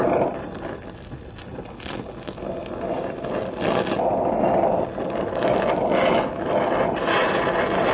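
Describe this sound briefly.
Gas welding torch flame running with a steady hiss while silver solder is melted onto a broken stainless bolt.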